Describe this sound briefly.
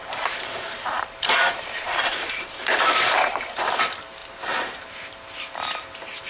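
Chimney inspection camera and its cable scraping and rubbing against the clay flue tiles as they are lowered down the flue.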